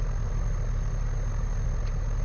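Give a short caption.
Skid steer engine idling steadily with a low, even drone, with a faint high tone coming and going several times.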